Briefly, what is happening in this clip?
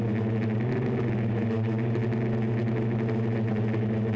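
Hexacopter's six 750Kv brushless motors spinning 10-inch propellers, heard from the onboard camera as a loud, steady multi-tone drone.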